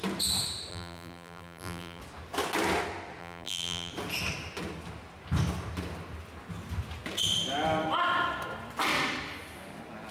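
A squash rally: the ball smacked by rackets and thudding off the court walls at irregular intervals, with sharp squeaks of court shoes on the wooden floor, echoing in a large hall. A voice calls out near the end.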